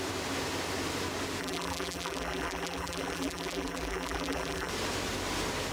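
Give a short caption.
Steady drone of a passenger ferry under way: a low engine hum with an even rushing noise of water and air over it.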